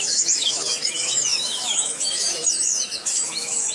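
Several orange-headed thrushes (anis merah) singing in a songbird contest: a dense, unbroken tangle of rapid, varied whistled phrases that overlap one another.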